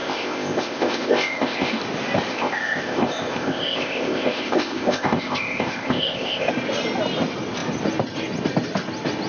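Running noise of a moving passenger train heard from an open coach door: wheels clattering over rail joints and points, with rushing air and a few brief high wheel squeals now and then.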